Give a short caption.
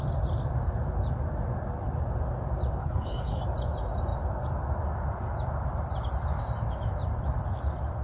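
Small songbirds chirping and singing on and off, over a steady low rumble.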